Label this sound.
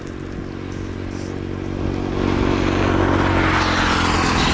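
vehicle engine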